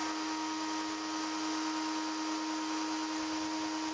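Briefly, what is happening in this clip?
Schwarzbau TS250A 2500-watt table saw running at a steady pitch with no load.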